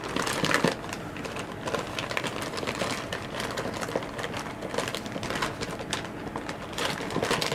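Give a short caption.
Plastic bait packages crinkling and rustling as hands rummage through a plastic storage tub full of bagged soft-plastic lures, with irregular clicks and knocks of packages against the tub.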